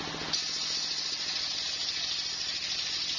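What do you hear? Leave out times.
Homemade circular sawmill, its blade driven by a stationary engine, sawing a coconut-wood log. The engine runs steadily throughout.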